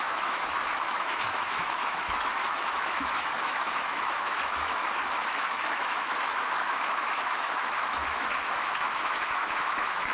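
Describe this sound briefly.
Audience applauding in a long, even round of clapping that holds steady throughout.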